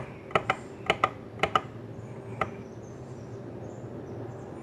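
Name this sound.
timer button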